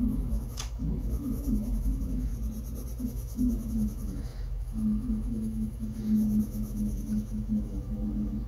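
Mechanical pencil graphite scratching across sketchbook paper in shading strokes, with a single sharp tick about half a second in. A faint low wavering hum with breaks runs underneath.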